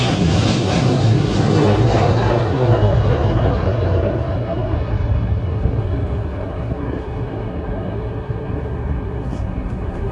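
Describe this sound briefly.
Airbus A340's four jet engines at takeoff power: a loud roar with a strong high hiss during the takeoff roll. It fades to a lower, steadier rumble as the airliner lifts off and climbs away.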